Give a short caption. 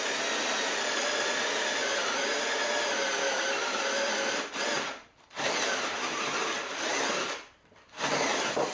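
Bosch 10.8 V lithium-ion cordless drill boring a 16 mm spade bit into timber: the motor whines under load, its pitch wavering as the bit chews through the wood.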